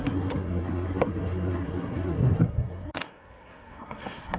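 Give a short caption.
Steady machine hum with sharp cracks and scrapes of dry bark being pried off a log with a knife.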